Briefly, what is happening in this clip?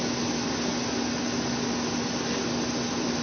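Shop air compressor running: a steady motor hum under a constant hiss of air, even throughout.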